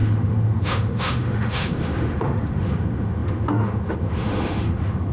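Cardboard box being handled and folded shut over a smoke detector: a sharp knock at the start, then scraping and rubbing of the cardboard flaps with a few further knocks.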